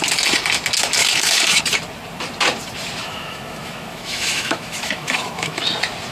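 Foil wrapper of a Pokémon TCG booster pack crinkling as it is torn open by hand, for about two seconds. After that come a few soft, separate clicks and scrapes of the trading cards being slid and handled.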